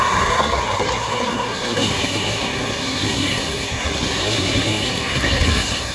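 DSB EB-class electric locomotive (Siemens Vectron) passing with a rake of double-deck coaches. A high tone from the locomotive drops in pitch as it goes by, then the coaches' wheels rumble steadily on the rails, loudest about five and a half seconds in as the end of the train passes, then fading.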